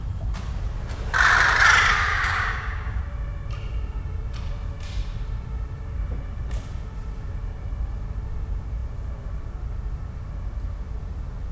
a swarm of birds in the trees of the backyard, raindrops
the city, the country & me: october 24, 2014
99 facets of rain
Berlin, Germany